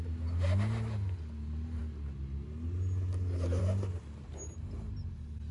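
Jeep Wrangler Rubicon engine revving up and down as it crawls up a dirt rut, with two stronger bursts of throttle, about a second in and again around three to four seconds in.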